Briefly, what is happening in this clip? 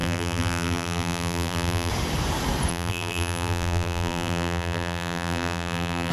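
Jet engines of an Airbus A330-200 airliner climbing away in the distance.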